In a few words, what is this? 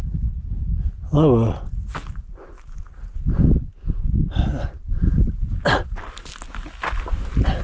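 footsteps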